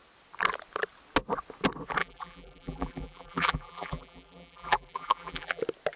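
Water splashing and sloshing against a waterproof camera held at the waterline as the diver moves through shallow water. The irregular splashes start about half a second in, and the camera briefly dips underwater near the end.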